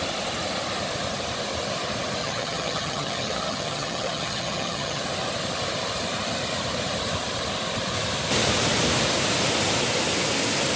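Waterfall pouring, a steady rush of falling water running full, which is put down to heavy rain up in the headwaters. About eight seconds in it becomes louder and hissier, heard from close beside the falls.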